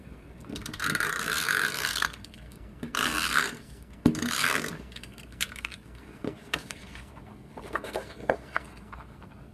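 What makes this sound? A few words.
tape runner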